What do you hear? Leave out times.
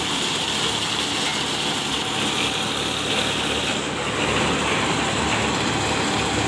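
Massey Ferguson 9500 Smart 58 hp diesel tractor engine running steadily, with a steady whine over it.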